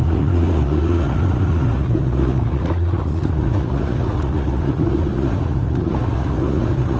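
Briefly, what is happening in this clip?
Honda CRF150F's single-cylinder four-stroke engine running as the bike is ridden along a gravel track, the revs rising and falling with the throttle.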